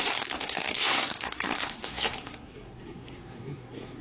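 A foil trading-card pack wrapper being torn open and crinkled by hand: a dense run of crackling rustles that stops about two and a half seconds in.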